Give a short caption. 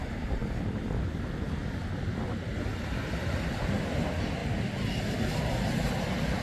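Small sea waves breaking and washing up the beach in a steady wash, with wind rumbling on the microphone.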